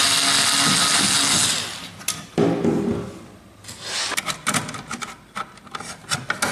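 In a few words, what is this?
electric screwdriver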